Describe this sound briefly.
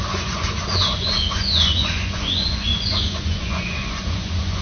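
Marker tip rubbing and scratching over paper while colouring, over a steady low electrical hum.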